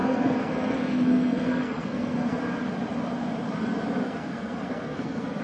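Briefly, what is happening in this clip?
Antonov An-124-100's four Progress D-18T turbofan engines heard from the ground as the freighter climbs away after takeoff: a steady jet roar that fades gradually, with a low engine tone sliding down in pitch as it recedes.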